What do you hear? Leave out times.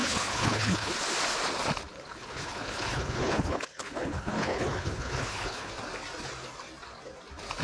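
Heavy splashing and churning water as a large alligator gar thrashes in shallow water on a hook.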